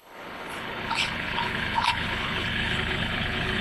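Distant compact diesel tractor running steadily while pulling a 12-foot flexwing rotary cutter, heard as a faint low drone. The drone fades in after a short dropout about a quarter second in.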